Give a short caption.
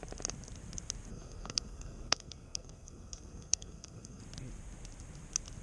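Wood campfire crackling: irregular sharp pops and snaps over a low, steady noise from the fire.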